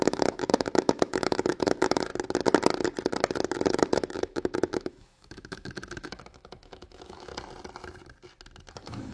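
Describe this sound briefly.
Long fingernails scratching and tapping fast on a box covered in crocodile-embossed leather-look material.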